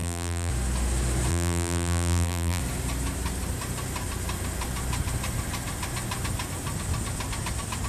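Damaged CV joint clicking fast and evenly as the jacked-up front wheel is driven round at full steering lock, over the steady hum of the engine. The clicking starts about two and a half seconds in, once the steering reaches full lock.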